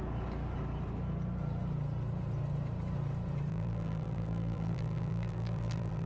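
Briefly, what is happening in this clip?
Engine of a side-by-side utility vehicle running steadily under load as it climbs a steep dirt track, heard from inside the open cab.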